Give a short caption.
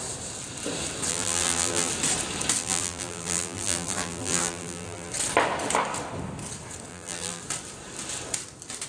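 Category 1 ground fountain fireworks spraying sparks with a rushing hiss and many sharp crackles and pops.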